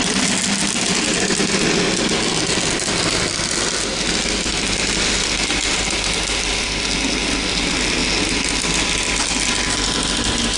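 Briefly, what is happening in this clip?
Model tram running along the layout's track: the small electric motor and gearing whirring, with the wheels rattling and clicking over the rail joints and turnouts.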